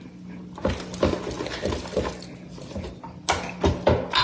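Wire whisk tapping and scraping against a stainless steel pot as whipped topping is mixed into thick pudding: faint, irregular taps, the sharpest a few near the end.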